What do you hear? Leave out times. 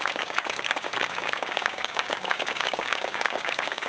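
An audience applauding: many hands clapping at once, an even dense patter of claps.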